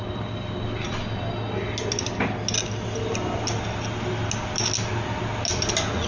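Light clicks and ticks of a thin rod and a leaf being pushed down inside a glass test tube. They come in small clusters from about one and a half seconds in, with the sharpest ones near the end, over a low steady hum.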